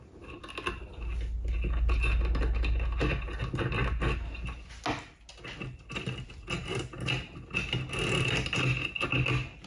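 Irregular clicking, tapping and scraping of small hard objects being handled, with one sharp click about halfway; the clatter gets busier and louder near the end.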